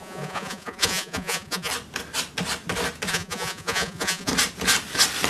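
Foam sanding sponge rubbed back and forth over carved wood leaves in quick, even strokes, about three a second, starting a little over half a second in. These are light finish-sanding passes over the carved edges.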